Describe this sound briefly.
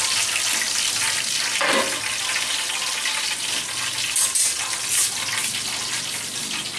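Rat meat sizzling in a frying pan of sauce.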